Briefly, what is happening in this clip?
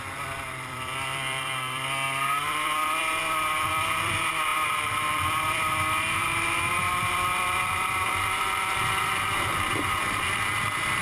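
Onboard sound of a 100cc two-stroke kart engine running at racing revs.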